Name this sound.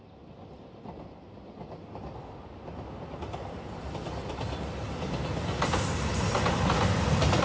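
train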